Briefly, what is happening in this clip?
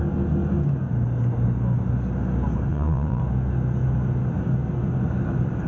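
Road vehicle's engine running steadily at cruising speed, heard from inside the cabin as a loud low drone with road noise.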